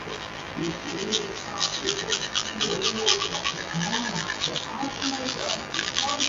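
Santoku knife blade being sharpened on a whetstone, rubbed back and forth in quick repeated strokes that give a rhythmic scraping.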